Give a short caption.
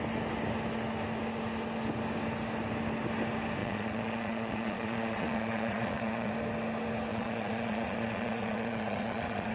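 Claas Lexion combine harvester running while harvesting grain.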